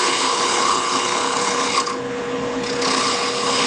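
A gouge cutting into a spinning wooden spindle on a wood lathe, in two long cuts with a short break about two seconds in, over the lathe's steady motor hum.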